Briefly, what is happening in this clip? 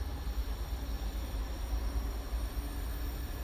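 DR class 241 (Soviet-built "Ludmilla") diesel locomotive hauling a passenger train, its engine drone and the running train growing louder as it approaches.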